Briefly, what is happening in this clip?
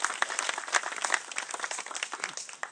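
A gathering of people applauding.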